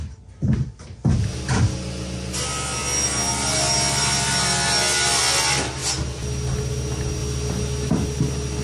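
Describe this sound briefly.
Plywood cabinet panels being handled and shifted, with a few sharp wooden knocks, over a steady machine hum and a hiss that comes and goes.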